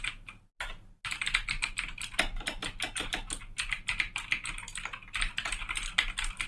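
Fast typing on a Razer BlackWidow V2 mechanical keyboard with Razer Green clicky switches: a dense, really loud run of key clicks, with a brief pause about half a second in.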